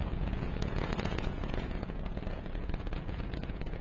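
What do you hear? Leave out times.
Rocket engines of two SpaceX Falcon Heavy side boosters firing their landing burns.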